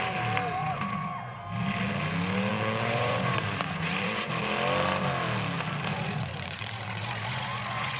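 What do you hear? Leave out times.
Several demolition derby cars' engines revving loudly at once, their pitch repeatedly climbing and dropping back as the cars accelerate and back off.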